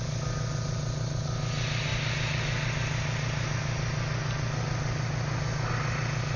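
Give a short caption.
Airbrush setup running: a small air compressor's steady low hum under the hiss of air and paint spraying from a gravity-feed airbrush.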